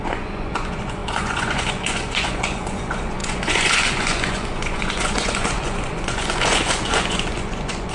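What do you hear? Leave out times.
Hands opening a Cadbury Dairy Milk Lickables plastic cup and handling the plastic-wrapped toy inside.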